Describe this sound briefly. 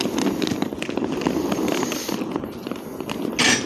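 Footsteps on paving stones over the steady low noise of a VL82M electric locomotive standing at the platform.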